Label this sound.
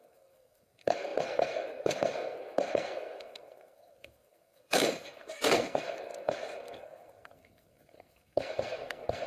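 gunshot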